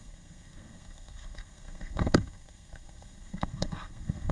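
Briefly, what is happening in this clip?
A few short knocks and clicks of handling.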